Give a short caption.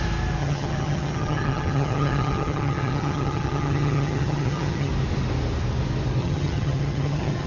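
Freight train with a diesel locomotive approaching and passing: a low rumble that grows steadily louder.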